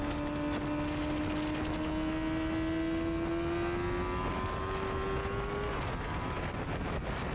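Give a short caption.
Vehicle engine heard onboard at speed on a race track, with heavy wind rush over the microphone.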